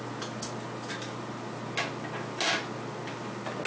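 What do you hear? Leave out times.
A handful of short, sharp clicks and taps as an iPhone 4 is handled and its screen is touched.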